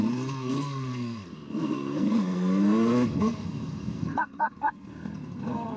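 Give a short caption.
Two-stroke exhaust of a 2002 Suzuki RM125 dirt bike with an Eric Gorr 144 cc big-bore kit, revving up and falling back over and over as the throttle is worked through the trail.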